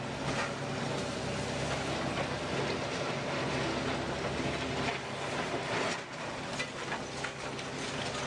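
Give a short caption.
Diesel engines of a Kobelco tracked excavator and a skid-steer loader running steadily during the demolition of a brick building, with frequent clatter and crashes of falling brick and debris.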